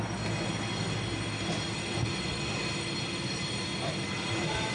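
Steady mechanical hum with a faint high whine over it, and one sharp click about two seconds in.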